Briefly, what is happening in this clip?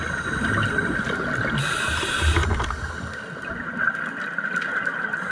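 Scuba diver breathing through a regulator underwater.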